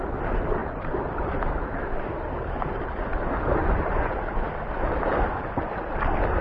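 Steady wind noise buffeting the microphone, with sea water washing around the rocks below.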